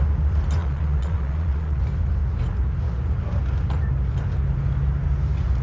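Low steady rumble from the soundtrack of the outdoor chimney-climbing footage, with a few faint, brief ticks.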